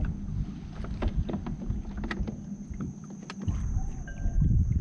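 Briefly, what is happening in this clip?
Wind buffeting the microphone and small waves lapping against the skiff's hull, with a few sharp clicks.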